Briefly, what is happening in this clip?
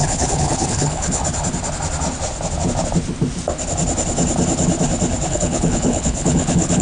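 Pencil rubbing and scratching steadily across paper as the drawing is shaded, over a steady low hum, with a few sharp ticks.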